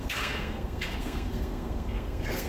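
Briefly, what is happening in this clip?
Dodge Dart's driver door being opened.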